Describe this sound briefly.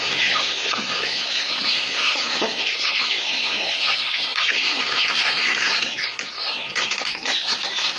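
A flock of young chickens cheeping and peeping nonstop, a dense high-pitched chorus of many birds at once.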